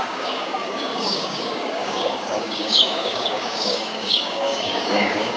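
Small birds chirping: short, high chirps repeating irregularly, about one or two a second, the loudest about two and a half seconds in, over a steady outdoor background hiss.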